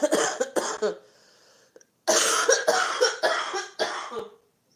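A woman coughing hard in two fits of rapid coughs, with a short hissing breath drawn in between. The cough is persistent.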